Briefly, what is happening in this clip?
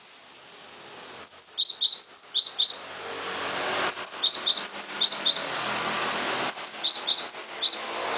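Caged cinereous tit (gelatik wingko) singing.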